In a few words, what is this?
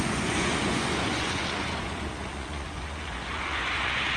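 sea waves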